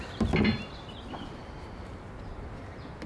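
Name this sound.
bird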